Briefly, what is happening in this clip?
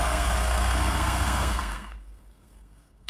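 Singer 401A sewing machine running a short burst of stitching.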